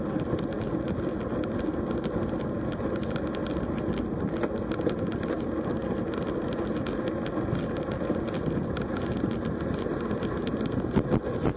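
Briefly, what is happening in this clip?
Wind rushing over the microphone and tyre and road noise from a road bike riding along, with occasional sharp knocks and rattles.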